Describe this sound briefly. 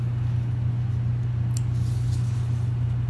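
Small scissors snipping notches into the edge of knit fabric.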